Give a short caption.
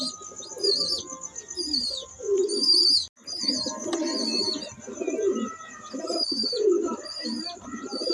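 Several pigeons cooing over one another in low, rolling phrases. Short, high, falling chirps repeat throughout, over a steady high-pitched whine.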